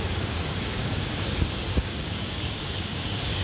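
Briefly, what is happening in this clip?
Waterfall, water rushing down over rocks in a steady, even rush.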